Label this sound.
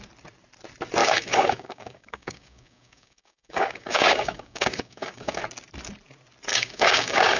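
plastic wrapping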